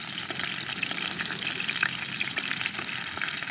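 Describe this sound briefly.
Food sizzling in a pan while a wooden spatula stirs it.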